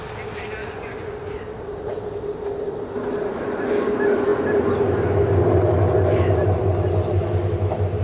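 Ambient soundtrack: a sustained drone of steady low tones that grows louder from about halfway, with indistinct voices mixed in and a burst of hiss near the end.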